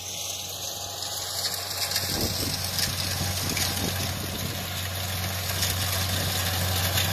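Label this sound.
combine harvester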